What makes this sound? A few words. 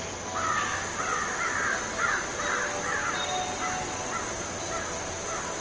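bird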